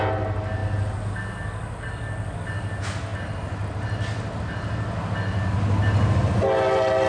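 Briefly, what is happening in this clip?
The Nathan K5LA air horn on a CSX SD40-3 diesel locomotive sounds a multi-note chord in two long blasts and one short blast, the long-long-short of a grade-crossing signal. Under the horn runs the steady rumble of the locomotive's EMD two-stroke diesel, which grows louder as the train approaches.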